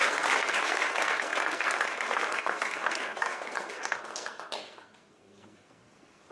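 Audience applauding, the dense clapping thinning to a few scattered claps and stopping about four and a half seconds in.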